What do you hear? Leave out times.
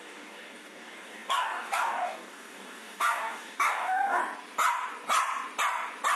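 Shih tzu puppy barking.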